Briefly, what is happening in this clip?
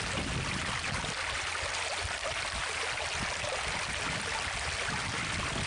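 Creek water running steadily over rocks, a continuous even rush, with a few brief low rumbles.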